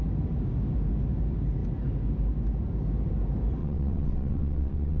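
Airbus A319 cabin noise heard from a window seat over the wing: a steady low roar of engines and airflow during approach, with the flaps set to position 2.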